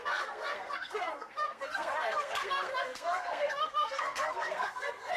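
A group of people laughing and chattering over one another.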